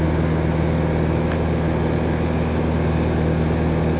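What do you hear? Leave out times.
Cessna 182G Skylane's Continental O-470 six-cylinder engine and propeller running steadily in cruise flight, heard from inside the cockpit as an even, low-pitched drone.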